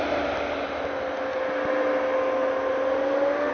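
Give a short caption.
Claas Jaguar 980 forage harvester chopping maize, with a tractor alongside.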